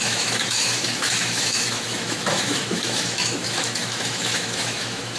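Irregular sharp slaps and knocks of bare feet and bodies on a training mat as people grapple and throw each other, over a steady low hum.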